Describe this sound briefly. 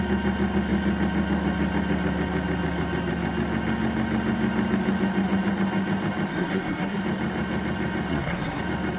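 Metal lathe running while its cutting tool faces a spinning rectangular workpiece: a steady machine hum with a fast, regular pulsing.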